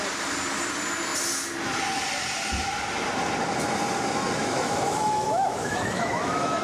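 Amusement-park drop tower ride running: a steady rush of noise with a short hiss of air about one and a half seconds in, and drawn-out, wavering screams from the riders as the car comes down the tower.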